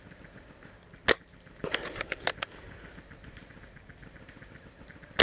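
Two sharp shots from a bolt-action spring airsoft sniper rifle, about four seconds apart, one about a second in and the other near the end. A quick run of clicks follows the first shot as the bolt is worked.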